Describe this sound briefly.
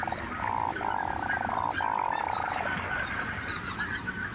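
Many waterfowl calling at once, a dense continuous chorus of overlapping calls.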